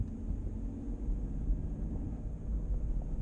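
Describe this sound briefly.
Car engine and road rumble heard from inside the cabin as the car drives slowly, the engine note rising and falling a little.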